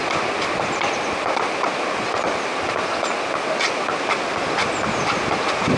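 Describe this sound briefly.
Football being juggled with the feet: an irregular string of sharp taps as the ball strikes the foot and shoe.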